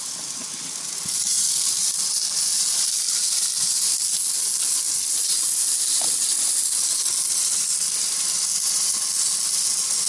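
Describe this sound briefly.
Hot dogs sizzling on a barbecue grill's grates.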